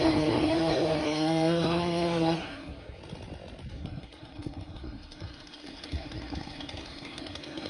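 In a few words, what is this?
chainsaw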